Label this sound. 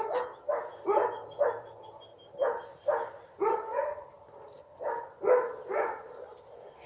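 dog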